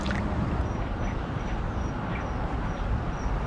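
A fish splashing hard in the shallows at the water's edge, a short burst of splashing right at the start. Then steady outdoor background with a faint high chirp repeating two or three times a second.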